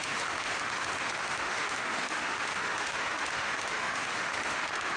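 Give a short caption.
Audience applauding: dense, steady clapping that starts as the speech ends and keeps going unbroken.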